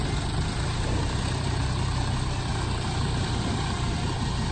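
Diesel engines of two John Deere 5000-series tractors (a 5210 and a 5039) running steadily under heavy load as they pull against each other in a tug-of-war.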